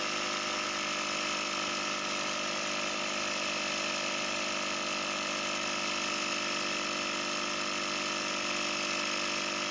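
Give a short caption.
A small electric air compressor switches on and runs at a steady pitch, pressurizing a bottle of 80W-90 gear oil so the oil is pushed up a hose into a manual transmission's fill hole.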